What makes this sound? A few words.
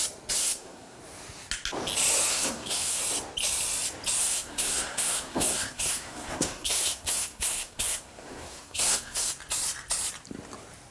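spray can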